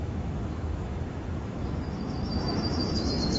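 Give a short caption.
A songbird singing high chirping phrases and trills in two bouts.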